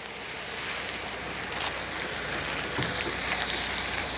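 Wind buffeting the microphone over the low, steady running of a diesel bus engine, fading in over the first second, with a short knock about three seconds in.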